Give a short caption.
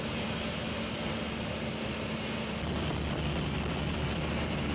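Steady drone of an aircraft's engine with wind rushing over the microphone, heard from aboard.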